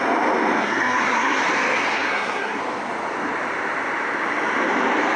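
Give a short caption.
Distant jet noise from the Snowbirds' formation of CT-114 Tutor jets flying past.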